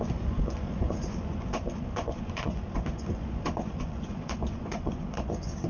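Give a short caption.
Hands kneading stiff flour dough in a stainless steel mixing bowl.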